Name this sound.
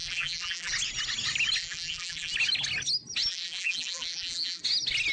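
birds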